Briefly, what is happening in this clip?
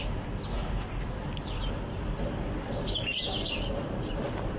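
Small birds chirping.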